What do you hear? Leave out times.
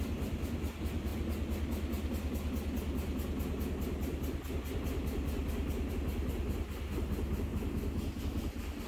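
An engine running steadily and loudly close by, with a fast, even firing rhythm and a deep low drone.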